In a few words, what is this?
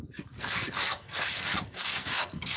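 hand saw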